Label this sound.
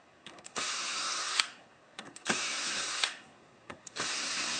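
cordless drill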